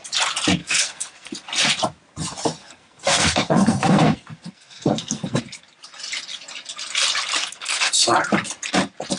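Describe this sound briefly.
Crinkling of a thick plastic bag and rustling, scraping cardboard as a heavy bagged power amplifier is handled out of its shipping carton, in irregular bursts with short pauses.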